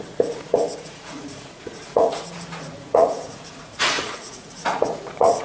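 A marker writing on a whiteboard: about eight short, separate pen strokes, with a longer, hissier stroke about four seconds in.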